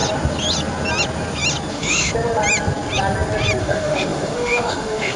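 Nestling songbirds begging from the nest as the adult feeds them: a run of short, high, sweeping calls, about two a second, loudest around the middle.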